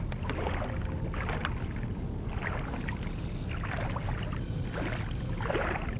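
Feet wading through shallow seawater, splashing with each step about once a second, over a steady low rumble.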